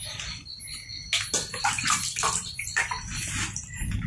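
Hands rinsing pieces of meat in water in an aluminium basin: irregular splashing and sloshing with small knocks, sparse at first and busier after about a second and a half.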